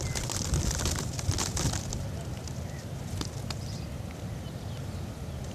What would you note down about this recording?
some plastic protective tape playing in the wind